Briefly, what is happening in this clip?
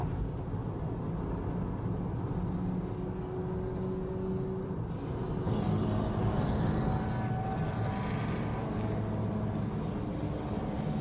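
Exhaust of several straight-piped old Japanese cars cruising together at highway speed, a steady engine drone.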